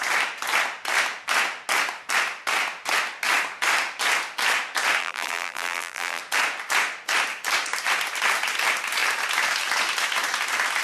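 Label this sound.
crowd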